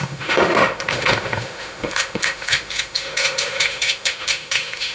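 Steel washers, nut and threaded rod of a home-made bearing press clicking and clinking as the press is unscrewed and taken apart by hand, with one sharp clink about three-quarters of a second in and a run of small metallic clinks later on.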